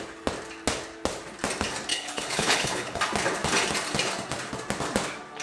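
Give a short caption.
Boxing gloves punching a leather heavy bag.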